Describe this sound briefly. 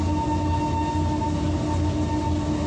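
Steady hum of commercial laundry machinery running.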